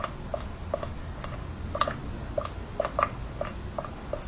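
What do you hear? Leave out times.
Thick polenta boiling in a pot.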